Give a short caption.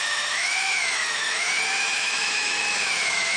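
Electric drill spinning a Forstner bit, milling the raised tread off aluminium diamond plate around a bolt hole so a washer will sit flush.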